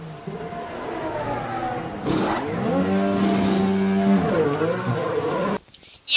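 Red Bull Formula 1 car's turbocharged V6 engine running in the pit lane. Its note falls at first, a short hiss comes about two seconds in, then it holds a steady note before dipping and rising again. The sound cuts off suddenly just before the end.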